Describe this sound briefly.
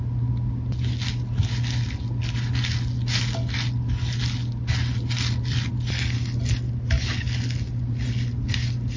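A spatula tossing wild chives with seasoning in a glass bowl.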